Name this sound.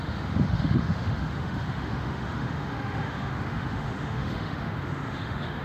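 outdoor ambience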